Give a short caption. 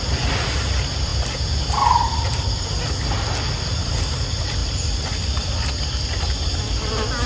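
Steady high drone of forest insects.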